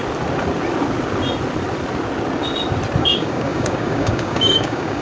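Steady background noise with several short, high chirps scattered through it and a few sharp clicks in the second half.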